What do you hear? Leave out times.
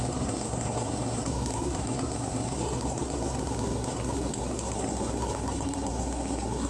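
Chevrolet Camaro SS's 6.2-litre V8, fitted with BBK long-tube headers, high-flow cats and straight pipes with the mufflers deleted, cranking and catching.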